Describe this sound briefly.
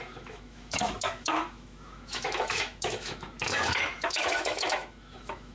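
Metal pots, frying pans and a stainless steel bowl clanking against each other as they are stacked upright in a plastic dish drainer: a dozen or so irregular knocks, some ringing briefly.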